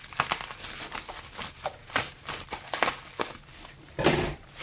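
Bubble wrap and plastic bag packaging crinkling and rustling as it is pulled off small fragrance oil bottles, in irregular rustles with one louder rustle about four seconds in.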